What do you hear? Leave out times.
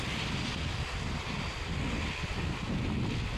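RAF Boeing Chinook tandem-rotor helicopter flying low on its landing approach.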